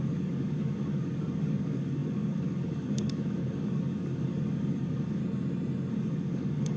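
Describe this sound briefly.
Simulated conveyor belts in the Factory I.O. sorting station running with a steady low hum.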